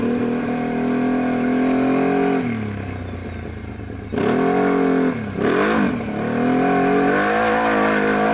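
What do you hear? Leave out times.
Quad bike (ATV) engine revving up and easing off as it is ridden.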